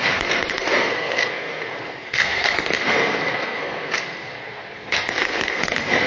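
Aerial fireworks shells bursting overhead in three clusters of sharp bangs and crackles: one near the start, one about two and a half seconds in and one about five seconds in. Each cluster is followed by a fading echo.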